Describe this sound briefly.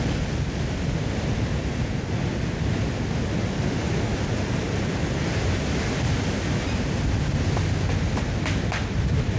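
Wind blowing across the microphone over a steady rush of surf.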